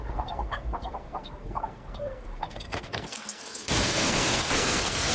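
Light metallic clicks and taps as the hitch coupler in the vise is handled. About four seconds in, a loud rushing hiss starts and runs in spurts with brief breaks.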